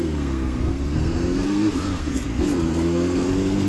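Honda Hornet motorcycle's inline-four engine under way: its note drops, then climbs as the bike pulls away, dips briefly a little before the three-second mark and climbs again before settling steady.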